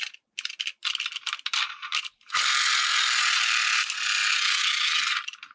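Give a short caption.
Plastic toy crane train handled in the hands: quick plastic clicks and rattles.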